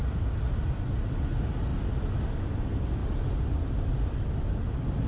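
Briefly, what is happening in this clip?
Camper van driving along a paved road: a steady deep rumble of engine and tyres on the road surface, unchanging throughout.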